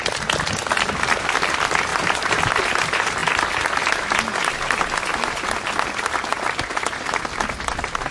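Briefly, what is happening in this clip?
A large crowd applauding.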